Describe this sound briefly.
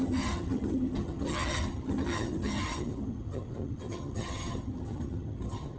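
Deutsche Bahn ICE high-speed train passing close by.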